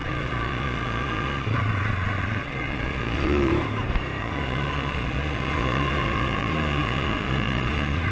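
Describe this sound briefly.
ATV engine running under way, its pitch drifting gently up and down with the throttle.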